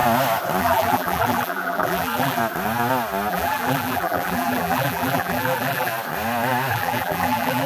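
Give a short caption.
Chinese-made STIHL-branded chainsaw cutting along a plank of ulin (Borneo ironwood), held at high revs with the engine pitch wavering steadily as the chain bites.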